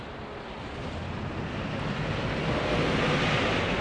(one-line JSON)
{"title": "Donegall Square N, Belfast, UK - Belfast City Hall", "date": "2020-10-15 18:10:00", "description": "Recording of locals and visitors passing at the junction that intertwines city centre, daily shopping, and commuters. This is a day before Lockdown 2 in Belfast.", "latitude": "54.60", "longitude": "-5.93", "altitude": "14", "timezone": "Europe/London"}